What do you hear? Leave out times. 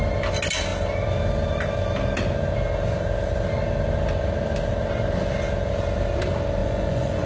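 Steady mechanical hum with a few sharp knocks.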